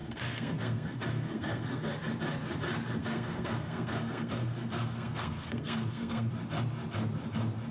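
Handsaw cutting through the old wooden top plank of a lapstrake rowboat in quick, even back-and-forth strokes, cutting away wood that is riddled with woodworm damage.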